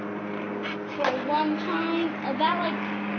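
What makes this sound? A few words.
skateboard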